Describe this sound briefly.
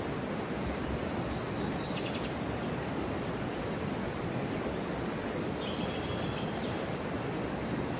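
Fast, shallow river rushing steadily over rocks. Over it, small birds sing.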